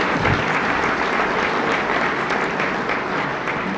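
Audience applauding steadily, starting to die down near the end.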